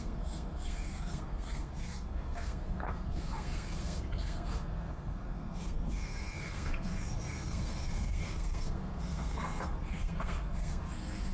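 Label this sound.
spray can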